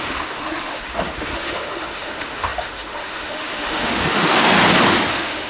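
Shallow sea surf washing on a sandy beach, with a louder rush of a wave coming in near the end.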